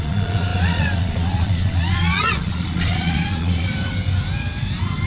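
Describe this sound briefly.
FPV quadcopter's brushless motors whining, the pitch gliding up and down with the throttle.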